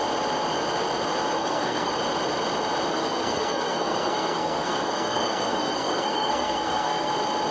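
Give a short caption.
A 1968 Rockford planer mill running under power.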